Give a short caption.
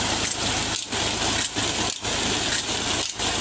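Fiat 480 tractor's three-cylinder diesel engine running steadily under load, driving two tubewell pumps through long flat belts and a shaft.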